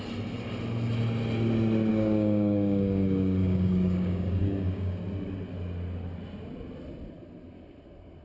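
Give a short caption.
Crop-dusting airplane passing low overhead.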